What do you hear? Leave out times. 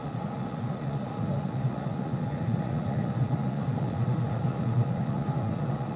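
Steady hiss with a low hum.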